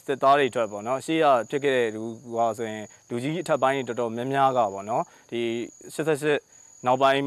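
A man speaking Burmese over a steady, high-pitched insect drone, typical of crickets in forest.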